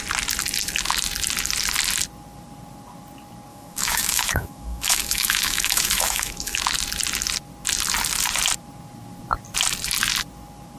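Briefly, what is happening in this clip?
A metal spatula scraping and crunching broken lipstick out of its tube in a run of short strokes, with a few sharp knocks in between.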